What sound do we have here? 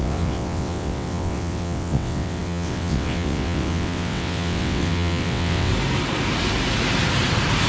rainy night and cars
Rainy night in Belgium with a car passing by. Minor parasite sounds
raining, rain, raindrops, car, night